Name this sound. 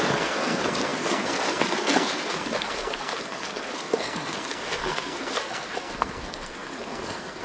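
sea waves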